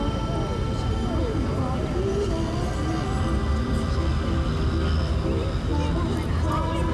berlin, landwehrkanal, urbanhafen
saturday evening ambience at urbahnhafen, landwehrkanal, berlin
Berlin, Germany